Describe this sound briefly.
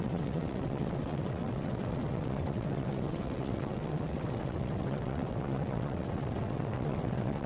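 Bell 206 JetRanger helicopter in flight, heard from the cabin with the doors off: steady turbine whine over the rotor and a constant rush of wind.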